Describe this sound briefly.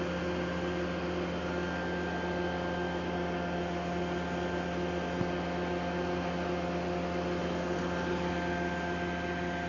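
Prochem Performer truck-mount carpet cleaning machine's Nissan engine and vacuum blower running steadily at a constant speed, a loud even drone with a steady hum.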